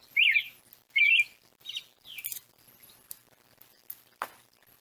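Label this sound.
bird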